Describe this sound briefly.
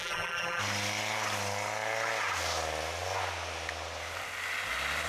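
A Volvo car's engine revs up and falls back again and again while the car is stuck in snow. After a sudden cut, an MTZ tractor's diesel engine runs steadily.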